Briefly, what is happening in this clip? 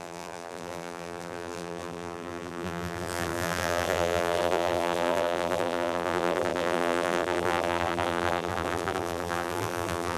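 O gauge coarse-scale model goods train running past.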